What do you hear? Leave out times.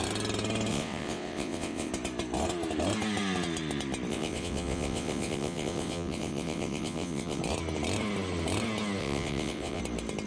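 Farmertec 288 aftermarket two-stroke chainsaw, run without bar and chain, catching on the pull and running. The throttle is blipped again and again, each rev falling back to a fast idle.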